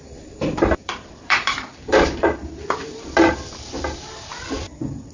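A spoon and metal cookware clinking and knocking: a spoon against a stainless-steel bowl of batter and an aluminium wok on a gas stove, a series of sharp strikes.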